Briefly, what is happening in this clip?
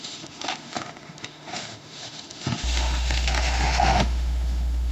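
Plastic blister-pack cards and paper separators crinkling, rustling and clicking as carded die-cast model cars are handled and pulled from a cardboard case.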